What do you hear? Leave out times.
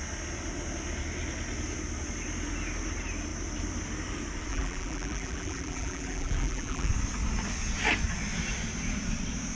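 Steady high-pitched chirring of insects in the surrounding vegetation.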